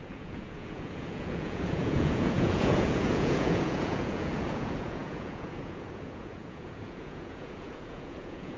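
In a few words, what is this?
ocean waves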